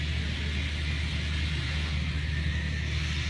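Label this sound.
toy car motor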